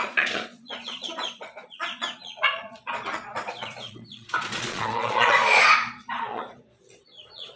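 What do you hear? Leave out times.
Domestic roosters crowing amid frequent short clucks and calls from the chickens.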